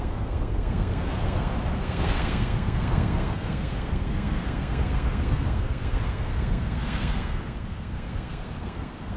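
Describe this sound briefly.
Wind buffeting the microphone and water rushing along the hull of a Westsail 32 sailboat sailing hard to windward in a fresh breeze, with a deep steady rumble.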